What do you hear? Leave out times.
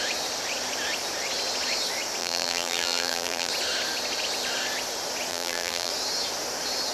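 Outdoor ambience of insects calling in repeated pulsing bursts over a steady hiss.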